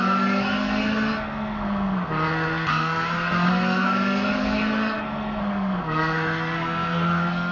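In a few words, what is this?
car engine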